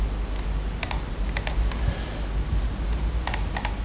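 About five faint clicks from a computer keyboard and mouse, coming singly or in pairs, over a low steady room hum.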